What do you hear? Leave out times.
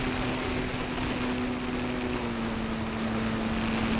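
Electric motor and propeller of an E-flite Apprentice RC trainer plane, heard from a camera mounted on the airframe in flight.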